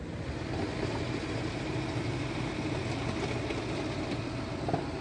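Pickup truck engine idling steadily, close by.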